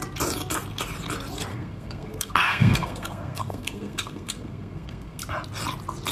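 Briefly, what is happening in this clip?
Close-miked wet chewing and slurping of whole boiled octopus as the tentacles are sucked into the mouth.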